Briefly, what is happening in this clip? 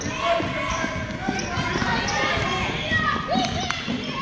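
A basketball being dribbled and bouncing on a hardwood gym floor during play, the thuds echoing in the large hall, with many voices of players and spectators.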